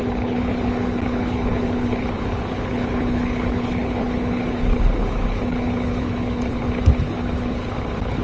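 Steady background hum and noise from an open microphone, with a few faint clicks and a short low thump about six and a half seconds in.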